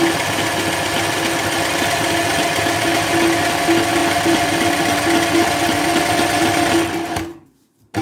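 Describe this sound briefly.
Sewing machine running steadily at speed, stitching embroidery.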